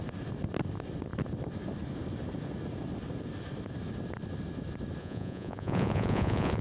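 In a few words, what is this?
wind noise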